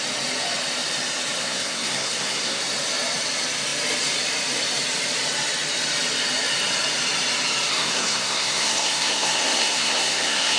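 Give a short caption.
A narrow-gauge steam locomotive, the Welshpool and Llanfair's Joan, hissing steam steadily as it brings the last train into the station.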